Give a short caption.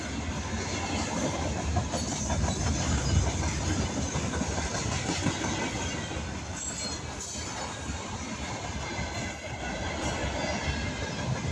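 Freight train wagons rolling past close by: a steady rumble with the wheels clattering over the rail joints.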